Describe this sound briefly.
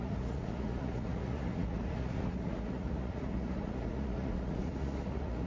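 Steady road and engine noise inside a moving car's cabin, driving on a snow-covered highway, with a low hum under it.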